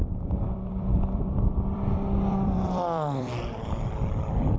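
Propeller engine of a low-flying aerobatic airplane, holding a steady note as it comes in and then dropping steeply in pitch as it sweeps past about two and a half seconds in. Heavy wind rumble on the microphone throughout.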